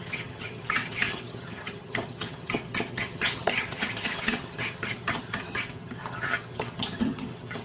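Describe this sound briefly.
Metal fork clinking and scraping against a stainless steel mixing bowl in quick, irregular strokes as it mashes and stirs egg yolks with mayonnaise into a creamy deviled-egg filling.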